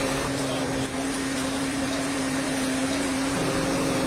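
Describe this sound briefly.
Steady engine hum from a fire-rescue aerial platform truck.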